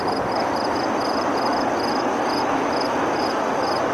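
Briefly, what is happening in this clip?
Distant EMD GP38-2 diesel locomotives running as they approach, a steady rumble that slowly grows louder, under insects chirping in a fast, even pulse.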